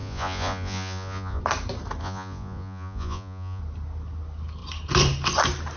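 Crop-A-Dile Big Bite hole punch working through folded paper pages. There is handling rustle and a few light clicks, then two sharp snaps near the end as the punch bites through.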